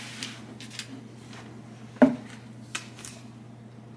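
Silicone spatula spreading thick batter in a parchment-lined sheet pan: a soft scrape at first, a few light clicks, and one sharp knock about two seconds in.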